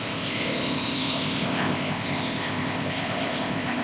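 A small engine running steadily at a constant speed, likely powering the concrete mixer for the slab pour.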